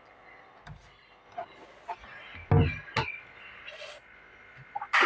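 Handling noise from a phone being set up on a surface: two sharp knocks about half a second apart a little under two and a half seconds in, with lighter taps around them and a short hissing rustle near the end.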